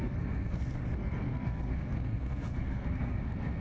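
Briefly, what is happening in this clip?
Steady cabin noise of an AVE high-speed train running at speed, heard inside the passenger car: a constant low rumble and rush, with a faint steady high whine over it.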